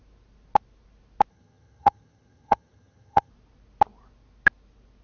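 Audacity Click Track metronome in its 'ping' sound, playing at 92 beats per minute: ten short pings about two-thirds of a second apart. One higher-pitched accented ping about four and a half seconds in marks the first beat of a new eight-beat measure.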